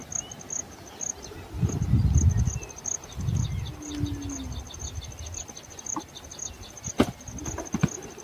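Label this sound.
insect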